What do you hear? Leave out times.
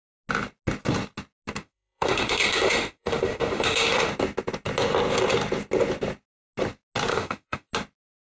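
Irregular plastic clicks, taps and rattles from hands working a BN-1-003 signal lantern at its reflector and bulb holder.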